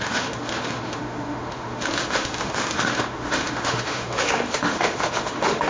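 Clear plastic bag of small kit parts crinkling and rustling as it is handled, with light knocks against cardboard; sparse at first, busier from about one and a half seconds in.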